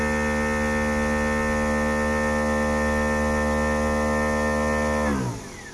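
Nespresso Vertuo coffee machine spinning the capsule with a steady hum. About five seconds in, the hum falls in pitch and dies away as the spin winds down and stops, marking the end of the brew cycle.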